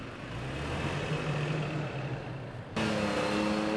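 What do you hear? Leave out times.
Toyota Tacoma pickup's engine revving hard again and again, each rev rising and falling in pitch, as the truck tries to drive itself out of deep, slushy snow it is stuck in, its tyres spinning.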